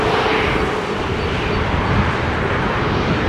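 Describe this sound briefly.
Jet aircraft engines running steadily, an even, unbroken rushing noise with a faint steady hum in it.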